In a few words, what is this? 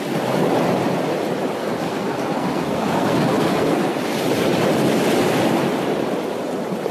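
ocean waves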